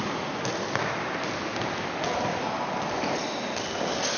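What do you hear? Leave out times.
Indoor basketball game: the ball bouncing, shoes squeaking briefly on the court and voices calling out, all echoing in a large gym over a steady din.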